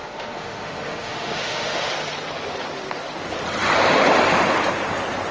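A small boat's outboard motor running with a low steady hum over water noise. About three seconds in, a louder rush of water and wind swells for about a second, then eases back.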